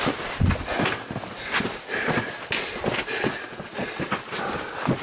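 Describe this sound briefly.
Gloved hands, knees and boots scraping and knocking on rock and gravel while crawling through a narrow cave tunnel, in an irregular run of scuffs and clunks.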